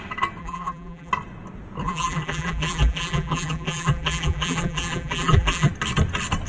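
Socket ratchet wrench clicking as nuts on a steel plow-mount plate are tightened: a few scattered metal clicks and clinks at first, then from about two seconds in a steady run of about five clicks a second.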